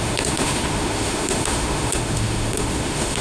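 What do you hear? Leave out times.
A flint flake scraping and grooving the white blank of a replica Magdalenian harpoon, shaving it down in short strokes.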